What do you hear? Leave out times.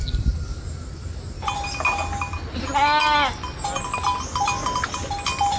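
Goats bleating.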